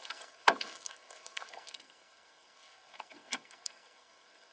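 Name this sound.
bamboo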